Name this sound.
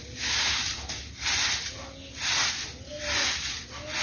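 broom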